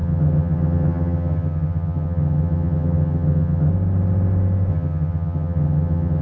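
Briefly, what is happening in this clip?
Ferry engine running steadily under way.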